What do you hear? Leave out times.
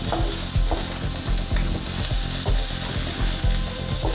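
Carrot strips sizzling in sesame oil on a teppanyaki griddle plate, with a steady high hiss, while a wooden spatula turns them, scraping and clicking against the plate many times.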